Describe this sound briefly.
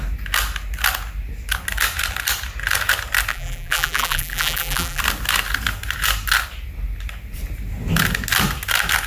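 A 3x3 Rubik's cube's plastic layers being turned quickly by hand, giving a rapid, irregular string of clicks and clacks.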